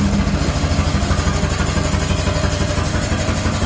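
Air-powered hydraulic pump of an ATEX power-drive drum tipper running while the unit drives forward, a loud, steady, rapid pulsing over a low hum.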